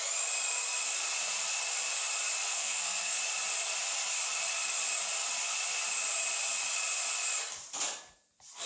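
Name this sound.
RC car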